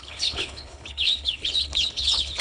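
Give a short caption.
A brood of ducklings peeping continually, many short, high chirps overlapping, each dropping in pitch.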